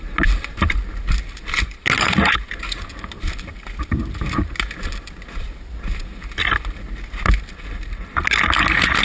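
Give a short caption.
Footsteps crunching in snow and bare twigs scraping and snapping against clothing and gear, with short clicks and rustles throughout.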